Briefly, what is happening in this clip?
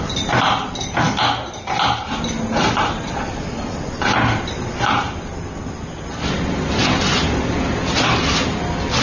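Kitchen knife chopping onion and green chillies on a wooden cutting board.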